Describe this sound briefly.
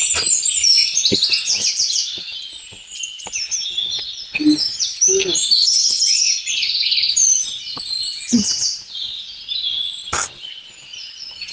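Many small birds chirping and twittering in quick, overlapping trills, with a few sharp clicks.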